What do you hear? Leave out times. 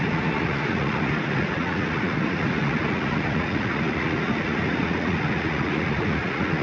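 Steady, loud mechanical din of a steel factory hall, even and unchanging, with a faint high tone that comes and goes.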